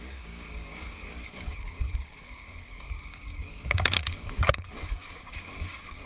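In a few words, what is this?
motorcycle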